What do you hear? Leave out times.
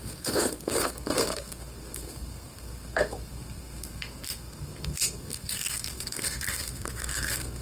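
Fingers pressing into and pulling glossy glitter slime out of its tub.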